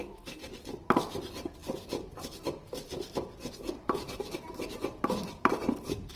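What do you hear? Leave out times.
Stone pestle grinding and crushing bird's-eye chillies, salt and shrimp paste in a stone mortar (cobek).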